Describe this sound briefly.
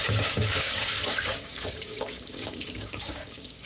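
Tap water running into a plastic bucket of rice in a stainless steel sink while the rice is stirred and rinsed by hand. A few knocks and clinks of things being handled in the sink come first.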